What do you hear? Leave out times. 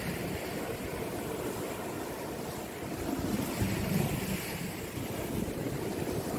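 Wind buffeting the microphone over sea waves washing against a concrete seawall.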